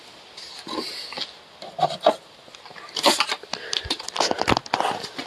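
Cardboard and wood parts of a model coal tipple being handled and lifted apart by hand: faint scrapes and rubs with scattered light clicks and taps, the loudest about three seconds in and again near the end.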